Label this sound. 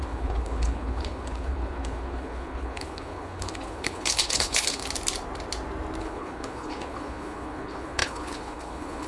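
pouring liquid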